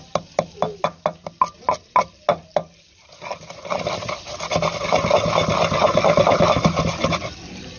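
Wooden pestle pounding fresh coriander leaves in a mortar, sharp knocks about three a second. After a brief pause a third of the way in, it switches to fast grinding strokes, a rapid rubbing rattle that dies down near the end.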